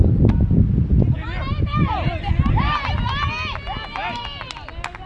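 Wind rumbling on the microphone, then several high women's voices shouting and cheering together in overlapping calls, with a few sharp claps near the end.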